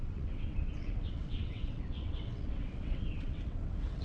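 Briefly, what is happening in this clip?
Small birds chirping and twittering over and over, many short high calls overlapping, above a steady low rumble.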